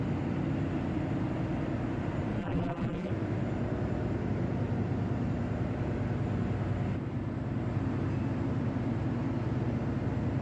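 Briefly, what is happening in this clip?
Heavy machinery running steadily: a loud, constant drone with a low hum.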